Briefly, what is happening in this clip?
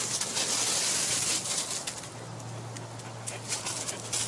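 Rustling and light scuffing in dry leaves and gravel as a dog moves about.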